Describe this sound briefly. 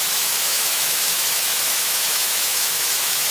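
Rain pouring down steadily, a dense, even hiss.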